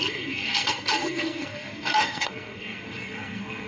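Hands kneading dough in a steel bowl, with several sharp knocks of the hand and dough against the metal, the loudest about two seconds in.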